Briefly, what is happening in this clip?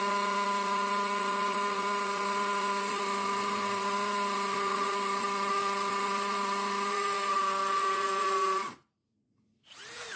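Bosch UniversalImpact 18V 60 cordless brushless hammer drill. It first gives a few short bursts driving a screw into a wall plug in a brick.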